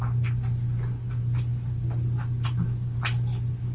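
Close-miked chewing of bread: soft, irregular mouth clicks, a few a second, over a steady low hum.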